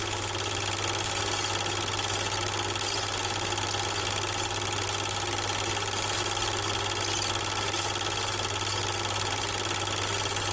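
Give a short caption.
Steady mechanical drone with a strong low hum and even hiss, unchanging throughout.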